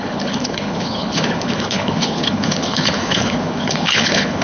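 Aluminium foil crinkling as it is rolled up by hand: a string of light, irregular crackles, with a louder cluster about four seconds in.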